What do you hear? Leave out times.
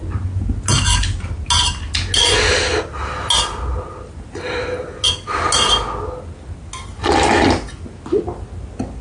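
Eating ramyeon from a stainless steel pot with metal chopsticks: repeated clinks and scrapes of the chopsticks on the metal pot, mixed with slurps of noodles and broth.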